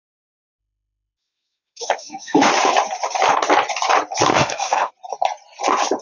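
Sheets of drawing paper rustling and crinkling as they are handled and swapped, in irregular bursts starting about one and a half seconds in.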